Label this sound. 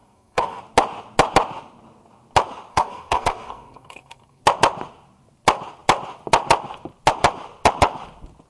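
pistol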